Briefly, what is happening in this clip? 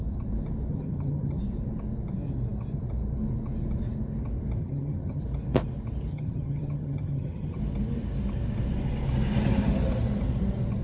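Steady low road and engine rumble heard inside a car's cabin while driving slowly behind a truck.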